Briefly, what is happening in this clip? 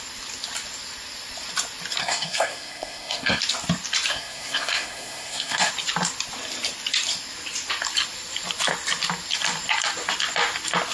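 Pungsan dog eating kibble mixed with crumbled tofu and sweet potato cake from a stainless steel bowl.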